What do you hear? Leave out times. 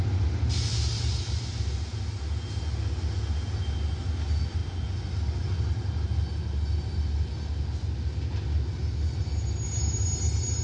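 GE GEA-class diesel-electric locomotive's engine running with a steady deep rumble as it slowly pulls its train past.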